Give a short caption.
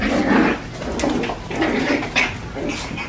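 Small puppies at play, making a string of short, irregular yips and whines.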